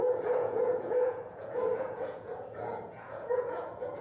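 Dog barking repeatedly in a shelter kennel, a quick run of barks in the first second or so, then more spaced out.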